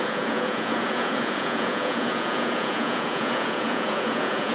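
Aulto three-brush floor scrubber running across a concrete floor: its electric motor turns the three brush discs under the deck, giving a loud, steady mechanical noise with no let-up.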